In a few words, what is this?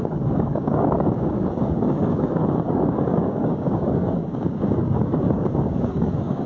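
wind and surf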